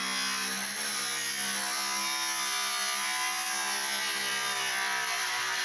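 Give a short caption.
Cordless angle grinder with a cutting disc cutting through a sheet of corrugated iron.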